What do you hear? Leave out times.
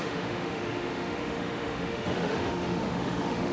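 São Paulo Metro train pulling out of the platform: a steady hum from the standing train gives way to a growing rumble of wheels and motors as it accelerates away.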